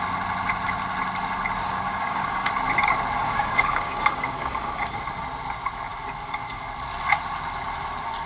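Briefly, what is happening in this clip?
Off-road vehicle driving slowly over rough, rutted ground, heard from inside its cab.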